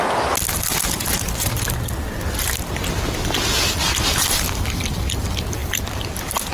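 Crackling and rustling of a mesh keepnet holding bream, with irregular sharp clicks and scrapes as the net and fish are handled, loudest about a second in.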